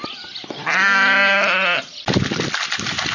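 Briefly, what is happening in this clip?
Young goats bleating.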